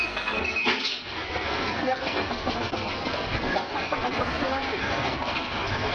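Continuous rumble of a house shaking in a strong earthquake, with dense rattling and clinking of furniture, dishes and fittings.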